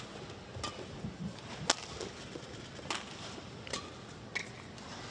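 Badminton rally: rackets striking the shuttlecock in five sharp cracks, about a second apart and coming a little quicker near the end, the loudest about one and a half seconds in.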